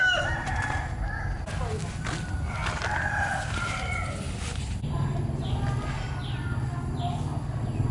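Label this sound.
rooster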